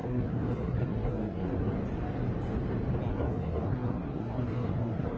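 A loud, steady low rumble of background noise with no distinct events.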